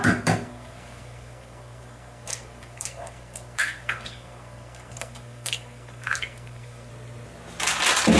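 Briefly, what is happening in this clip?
Kitchen cooking sounds: pots, dishes and utensils knocking and clinking now and then.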